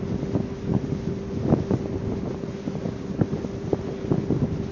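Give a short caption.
Ferry's engine running with a steady hum, while wind buffets the microphone in irregular thumps.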